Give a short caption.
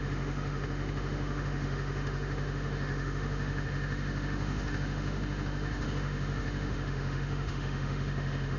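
Ferguson T20 tractor's four-cylinder engine running steadily while working a two-furrow plough.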